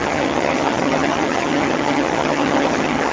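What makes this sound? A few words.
river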